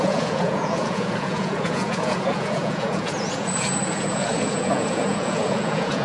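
A steady, mechanical, engine-like rumble, with a thin high steady tone from about three and a half to five and a half seconds in.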